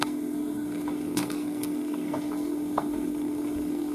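A steady low hum with a few faint, irregularly spaced clicks over it.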